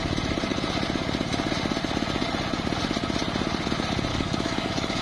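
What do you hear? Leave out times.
Homemade engine-driven circular sawmill running steadily, its large blade ripping a log lengthwise into planks.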